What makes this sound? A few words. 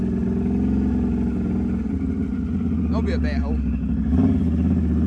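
ATV engine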